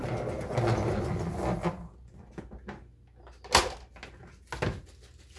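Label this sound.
salad spinner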